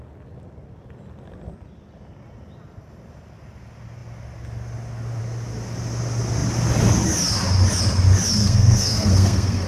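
A Class 180 Adelante diesel multiple unit runs in along the platform. Its steady engine hum starts about three and a half seconds in and grows louder. In the last few seconds, as the train draws alongside, a high rhythmic sound repeats about twice a second.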